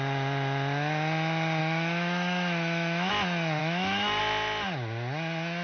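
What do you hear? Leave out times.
Chainsaw held at full throttle in a chainsaw mill, ripping lengthwise through a pine log to cut a slab.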